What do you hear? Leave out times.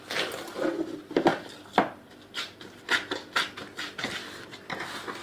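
Whole-wheat roti dough being kneaded by hand: irregular slaps and thuds as the dough is lifted, thrown down and pressed, with knocks and clatter from the bowl.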